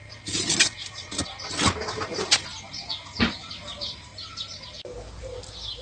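A chef's knife working around the rim of a baked quiche, short crunches and taps as overhanging shortcrust pastry breaks off, spaced about half a second to a second apart. Near the end a pigeon coos a few times in the background.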